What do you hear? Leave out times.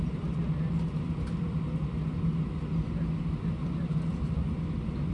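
Cabin noise of an Airbus A320 taxiing: the jet engines and cabin air running at a steady level, heard from inside as an even low rumble with a constant hum.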